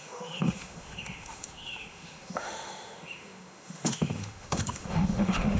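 A black glass bottle set down on a kayak hull with a thump about half a second in, then more knocks and rubbing as it and the grabber are handled near the end, with birds chirping throughout.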